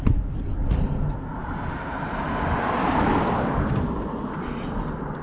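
A car driving past on the road, its tyre noise swelling and fading about halfway through, over a ragged low rumble of wind on the microphone.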